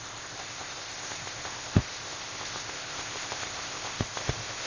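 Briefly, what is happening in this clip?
Steady rain falling and pattering on surfaces, with a few short, sharp clicks scattered through it.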